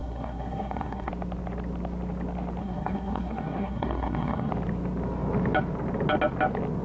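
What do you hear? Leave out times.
Old belt- and gear-driven woodworking machinery in a wheel factory, clattering with many small knocks over a steady low hum.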